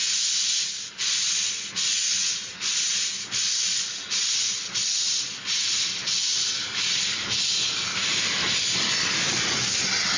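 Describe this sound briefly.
Narrow-gauge steam locomotive pulling away.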